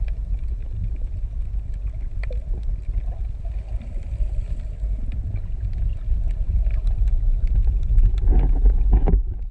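Underwater sound picked up by a snorkeler's camera: a steady low rumble of water moving around the camera, with scattered sharp clicks and crackles. Near the end comes a short burst of louder splashing.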